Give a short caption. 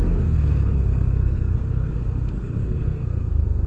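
Yamaha Aerox 155 scooter's single-cylinder engine and exhaust, heard from the rider's seat, running through stop-and-go riding.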